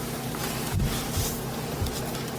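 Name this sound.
book page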